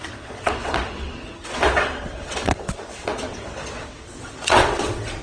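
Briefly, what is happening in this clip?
Puppies scrabbling in a wire dog crate while one clambers over its edge, giving scattered scrapes and knocks on the plastic crate pan and wire.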